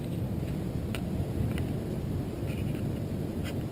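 Starts with a sharp click, then a low, uneven rumble of handling noise on the microphone, with a few faint clicks from gloved hands and pliers.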